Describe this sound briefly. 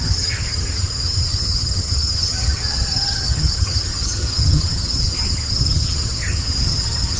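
Steady high chirring of night insects.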